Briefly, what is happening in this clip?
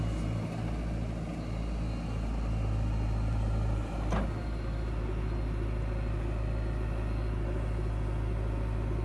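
Diesel engine of a JCB 3DX backhoe loader running with a steady low hum.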